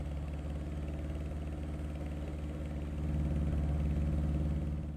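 Toyota Starlet slalom car's engine idling steadily at its tailpipe, a little louder from about three seconds in. The sound cuts off suddenly near the end.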